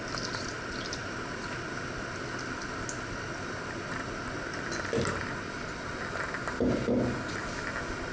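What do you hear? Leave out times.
Water poured from a plastic jug onto the lid of a hot enamelled cast-iron casserole in an open oven.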